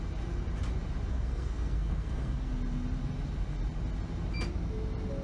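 Inside a city bus on the move: the engine runs with a steady low hum, with a couple of sharp rattles. Near the end a whine from the drivetrain steps up in pitch.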